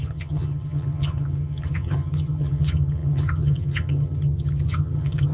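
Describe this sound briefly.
Close-miked chewing and wet mouth sounds of a man eating rice and oily mutton fat curry with his hand, along with fingers squishing curry-soaked rice on the plate. A few short rushing noises break through now and then.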